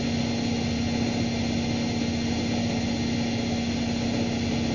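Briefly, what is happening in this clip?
Luxor WM 1042 front-loading washing machine in its spin cycle with an unbalanced load, running at a steady speed: a constant motor whine over a low, regularly repeating throb.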